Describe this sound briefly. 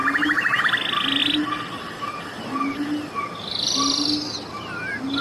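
Animal calls in a nature soundscape.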